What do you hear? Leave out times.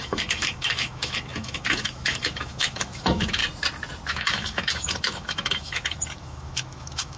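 Scattered metallic clinks and clatter of tools and parts being handled.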